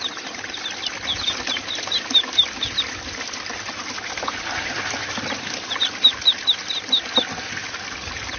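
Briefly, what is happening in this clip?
Water swirling and trickling in a plastic tub, with ducklings swimming in it giving short runs of rapid high peeps several times.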